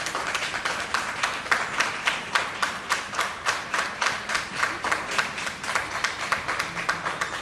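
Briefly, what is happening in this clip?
Audience applauding.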